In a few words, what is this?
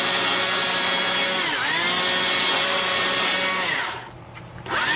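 chainsaw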